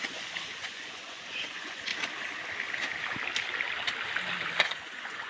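Shallow stream running over stones, a steady rushing hiss, with scattered clicks and one sharp knock about four and a half seconds in.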